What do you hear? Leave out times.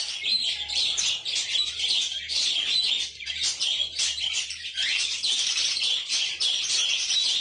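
A colony of budgerigars chattering and warbling together, a dense, continuous mass of high chirps with a few brief lulls.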